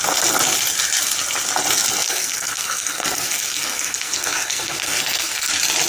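Garlic cloves frying in hot oil with green chillies and ginger in a metal pan, giving a steady sizzle. A spatula stirs them, with short scrapes and knocks against the pan now and then, the sharpest about a second and two seconds in.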